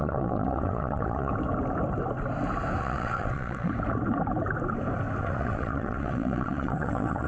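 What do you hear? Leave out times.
Muffled underwater rushing and gurgling, typical of a scuba dive recorded through a camera housing.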